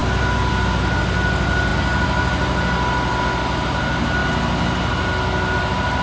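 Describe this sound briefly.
Class 66 diesel-electric locomotive, with its two-stroke V12 engine, pulling a container freight train slowly away.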